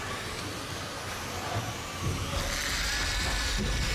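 Siku Control 32 John Deere RC model tractor driving, with a vehicle-like running sound that grows louder over the last second and a half, with a few knocks near the end.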